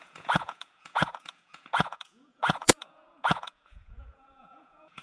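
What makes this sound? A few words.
airsoft gun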